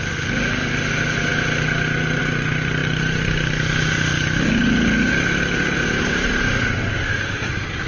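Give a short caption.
Quad bike (ATV) engine running under a rider, throttle rising and falling over a rough dirt trail.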